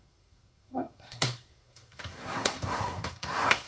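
A paper trimmer's blade carriage sliding along its rail to score a fold line 1 cm in on a strip of kraft paper, a scraping run of about two seconds with sharp clicks, after a single click.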